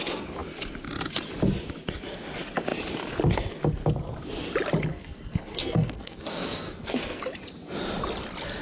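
A kayak being paddled: the paddle blade splashes in the water at irregular strokes, with scattered knocks and taps.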